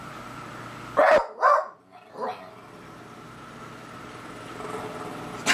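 Beagle barking: two loud short barks in quick succession about a second in, then a softer third, and one more short bark near the end.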